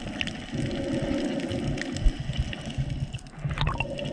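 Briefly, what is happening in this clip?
Muffled water sloshing and churning picked up by a GoPro during snorkeling, with a hum that comes and goes and scattered sharp clicks and knocks.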